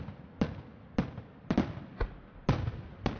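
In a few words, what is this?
fireworks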